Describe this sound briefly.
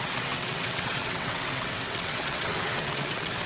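HO scale model coal cars rolling steadily past on the track: a continuous wheel-on-rail rattle with many faint small ticks.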